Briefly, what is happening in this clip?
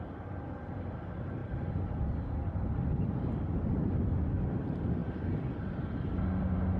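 Low steady hum of a passing chemical tanker's engine over a rumbling noise.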